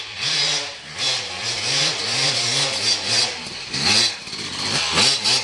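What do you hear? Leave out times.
Off-road dirt bike engines revving, the pitch rising and falling again and again as a bike rides down a forest dirt trail.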